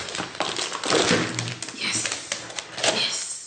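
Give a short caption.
A cardboard toy box being cut open with scissors and unpacked: irregular snips, clicks and thunks, with cardboard and plastic packaging rustling and crinkling.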